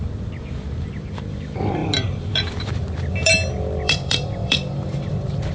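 Four sharp metallic clinks with brief ringing, a little past halfway through, as metal tent-pole parts knock together while a flysheet pole is set up; a short scraping rustle comes just before them.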